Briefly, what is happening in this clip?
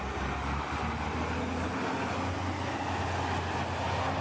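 MCI intercity coach's diesel engine pulling away and accelerating.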